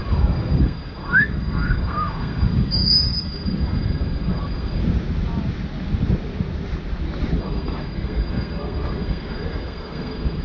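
Wind buffeting the microphone on an open beach as a low, steady rumble, with faint voices in the first couple of seconds and one short high whistle about three seconds in.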